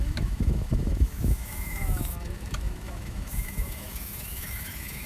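Chef knife ground on the moving abrasive belt of an AMK-75 belt sharpening machine: a hiss of steel on the belt in two passes, the first about a second long and the second about two seconds, over a steady low rumble.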